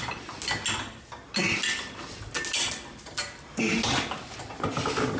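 Stacked iron weight plates and chain clinking and clanking against each other as a bar hung with them is pressed overhead two-handed, with a sharp metallic clink about once a second as each rep moves the load.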